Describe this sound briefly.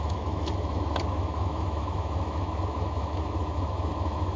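1968 Corvette's 427 V8 with three two-barrel carburettors running under way.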